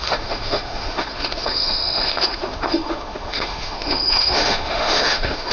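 Close-up eating sounds: chewing and biting into food, heard as a run of short wet clicks and smacks, with one louder, longer bite about four and a half seconds in.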